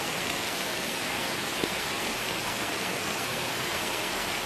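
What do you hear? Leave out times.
Steady rain falling on a garden, an even hiss with a few single drops ticking close by.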